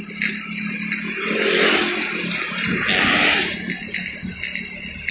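Motorcycle engine running steadily at riding speed, with road and traffic noise that swells about two seconds in.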